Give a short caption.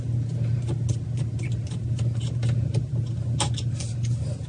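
Scattered small clicks and taps of a screwdriver working the set screws of amp control knobs and the plastic knobs being set down on a wooden bench, over a steady low hum.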